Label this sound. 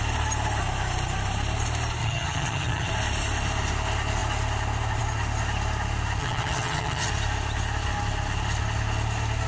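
tractor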